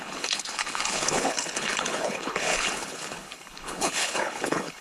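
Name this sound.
whistle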